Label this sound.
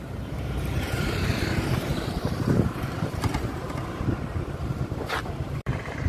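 car horn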